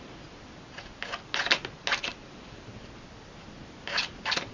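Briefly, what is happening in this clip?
Short, scratchy strokes of a sanding stick rubbed along the edge of a wooden fingerboard deck, sanding through the overhanging graphic sticker to trim it off.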